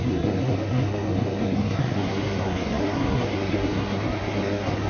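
Steady low hum with a hiss over it, the even machinery drone of an aquarium hall around its big display tank.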